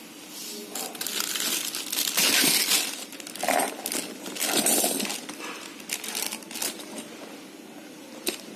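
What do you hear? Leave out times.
Plastic packaging crinkling and rustling while a quilted handbag is handled, in irregular bursts with scattered sharp clicks.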